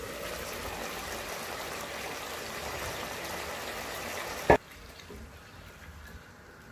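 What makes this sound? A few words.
simmering pot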